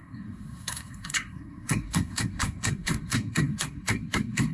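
About a dozen sharp, evenly spaced metallic taps, roughly four a second, as a brake-line retaining clip is worked and tapped home onto its bracket on the steering knuckle.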